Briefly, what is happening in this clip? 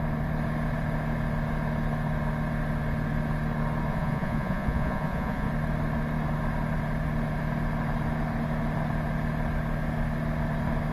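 Rotax 912 four-cylinder engine of a PS-28 Cruiser light aircraft running steadily.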